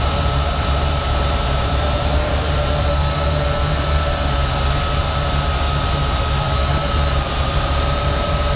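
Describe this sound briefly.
Syma X8HG quadcopter's motors and propellers running with a steady whine and hum while it hovers, wavering briefly.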